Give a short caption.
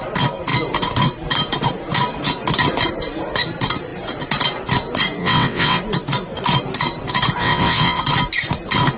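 Hydro Flask metal water bottle and its lid being fiddled with.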